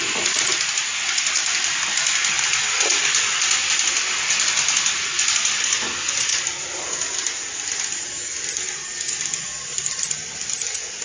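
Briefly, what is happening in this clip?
KATO N-scale model of a JR 115 series 300 electric train running on layout track: a steady rolling hiss from the wheels with light clicking over the rail joints.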